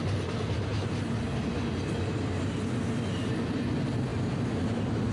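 Double-stack intermodal container train rolling past at close range: a steady rumble of freight car wheels on the rails.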